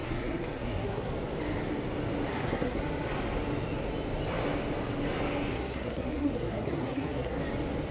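Indian Railways passenger coaches rolling slowly along the platform line, a steady noise of wheels on the rails with an on-and-off low hum.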